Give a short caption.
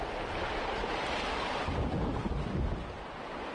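Rushing river water, a steady loud wash that swells now and then, with wind buffeting the microphone.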